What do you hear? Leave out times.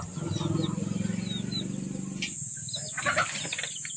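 Hands washing cut brinjal pieces in steel bowls of water, with short clinks and knocks of steel dishes.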